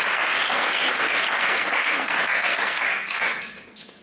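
Audience applauding in a theatre, the clapping dying away about three and a half seconds in, then a few sharp clicks with a metallic ring.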